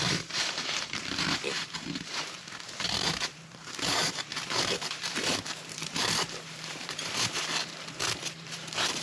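A fingertip scraping through frost on a tent's flexible plastic window, writing letters, in a run of short irregular scratchy strokes with crinkling of the plastic. A faint steady low hum sits underneath from about two and a half seconds in.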